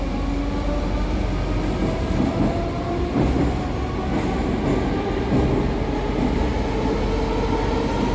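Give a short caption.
Moscow metro train heard from inside the carriage.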